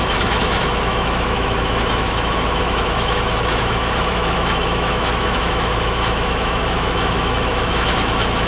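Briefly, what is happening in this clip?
1961 Massey Ferguson 35 tractor engine running steadily, driving a Rinieri hedge trimmer, with spells of crackling as the cutting head chops through hedge branches.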